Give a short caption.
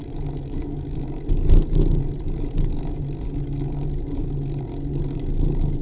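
Wind and road rumble picked up by a camera mounted on a moving bicycle: a steady low rumble, with a few brief knocks from bumps in the road.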